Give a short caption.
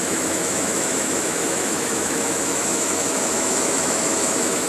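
High-expansion foam generator discharging foam.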